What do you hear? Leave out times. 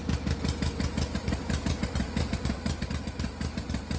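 Small single-cylinder stationary engine starting and running with a fast, even chug, for a miniature model engine belt-driving a toy oil mill.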